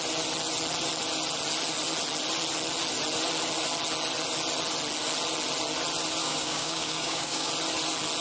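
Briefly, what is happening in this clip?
DJI Inspire 2 drone's motors and propellers running steadily in flight. It is a loud, even hum of several steady pitches over a strong hiss.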